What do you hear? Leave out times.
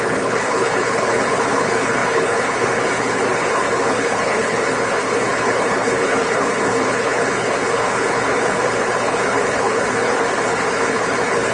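Shower water running steadily, a continuous spray with no breaks.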